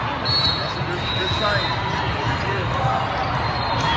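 Echoing ambience of a big indoor volleyball hall: background crowd chatter with balls bouncing and thudding on the courts.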